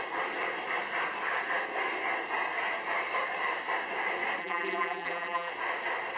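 Large-scale garden model train running along its track: a steady rolling, whirring noise with faint clicking.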